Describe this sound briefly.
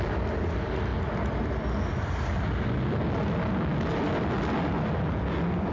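F-16 fighter jet's engine roar as it flies past and heads away.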